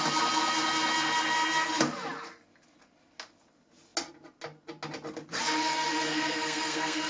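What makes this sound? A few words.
electric screwdriver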